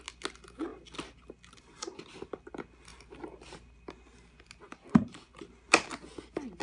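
Kitchen knife slicing through packing tape and cardboard along the seam of a box: a run of scratchy cuts and scrapes, with several louder sharp cracks in the second half.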